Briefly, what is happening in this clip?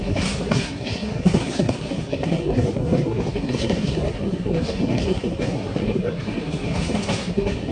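Moving Indian express passenger train heard from beside its coach.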